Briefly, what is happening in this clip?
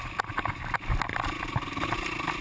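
Yamaha YZ450F dirt bike's four-stroke single-cylinder engine running on a rough dirt trail.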